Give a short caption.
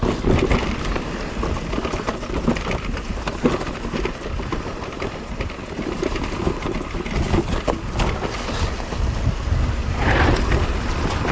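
Electric mountain bike ridden along a dirt forest trail: tyres rolling and the bike rattling over bumps, with wind rumbling on the handlebar-mounted microphone, the noise rising and falling unevenly.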